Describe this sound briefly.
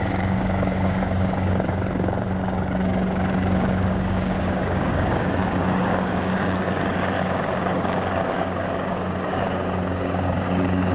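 Helicopters flying low overhead, their rotors beating steadily over turbine engine noise.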